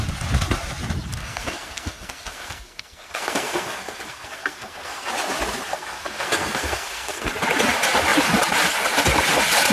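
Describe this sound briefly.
Water splashing and churning as people swim through a pool.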